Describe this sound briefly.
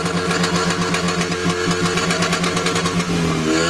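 Portable fire pump's engine running hard at steady revs.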